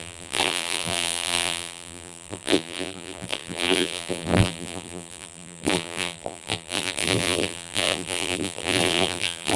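Irregular sharp chopping strikes of a pole-mounted harvesting blade cutting into a young oil palm's frond bases and fruit bunch, the loudest about five and a half and nine and a half seconds in, with rustling of the fronds between strikes.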